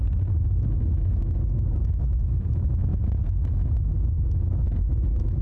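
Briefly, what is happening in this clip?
Car engine and tyre noise heard from inside the cabin while driving, a steady heavy low rumble.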